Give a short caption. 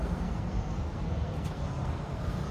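Steady low rumble of distant city traffic.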